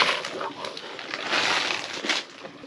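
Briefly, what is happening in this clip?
A ladle stirring noodles in a wok of hot liquid over a wood fire: a few knocks.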